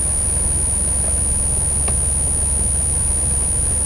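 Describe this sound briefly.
Cessna 182G Skylane's six-cylinder Continental O-470 engine running at low power while the aircraft rolls on the ground, heard inside the cockpit.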